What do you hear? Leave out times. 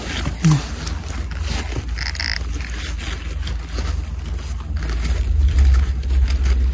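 Soft rustling, crackling and handling noise while mushrooms are picked, with scattered small clicks over a steady low rumble.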